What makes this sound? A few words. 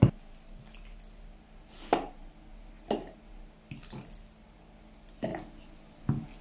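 kitchen handling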